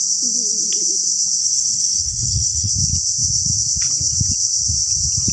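A steady, high-pitched chorus of insects in the mangrove forest. From about one and a half seconds in, irregular low rumbles and knocks come through underneath.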